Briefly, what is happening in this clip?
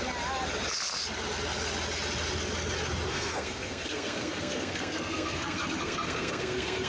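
A vehicle engine running steadily, heard as a continuous low rumble.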